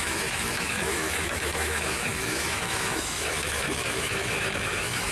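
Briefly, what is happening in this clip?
Electric toothbrush running, its spinning head scrubbing soapy cleaner against the chrome grille badge rings, with small ticks as it works into the corners.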